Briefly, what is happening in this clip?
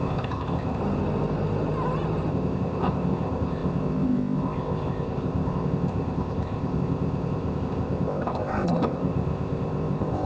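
Steady low drone of car and motorcycle engines in slow city street traffic, heard from inside the car, with a few brief sounds over it.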